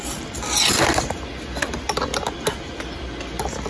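Hard plastic toy parts of a Power Rangers Dino Fury Megazord clicking and clacking as they are handled and snapped together, with one louder clack about a second in and scattered light ticks after it.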